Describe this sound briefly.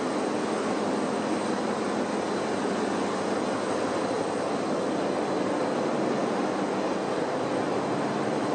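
A ship's diesel generator engines running in the engine room: a loud, steady mechanical din with a few constant tones over it.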